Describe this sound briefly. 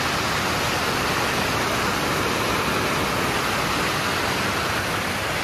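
Waterfall.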